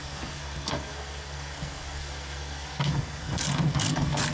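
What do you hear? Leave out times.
A 7/16 wrench clicking and clinking on the hydraulic line fittings of a convertible-top cylinder as they are tightened.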